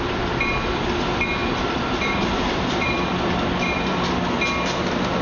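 Amtrak AEM-7 electric locomotive and its passenger cars arriving in pouring rain: a steady hiss of rain with a low hum from the train, and wheel clicks over the rail joints coming more often from about halfway through. A short high double tone repeats about once a second.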